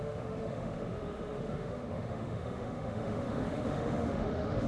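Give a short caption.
Diesel engines of heavy Hino trucks labouring up a steep dirt hill.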